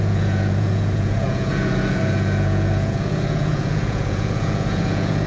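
Tractor diesel engine running steadily under ploughing load, heard from inside the cab with a constant low drone.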